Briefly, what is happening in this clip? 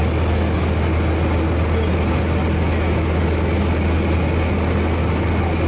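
Single-engine light airplane's piston engine and propeller droning steadily in flight, heard from inside the cabin.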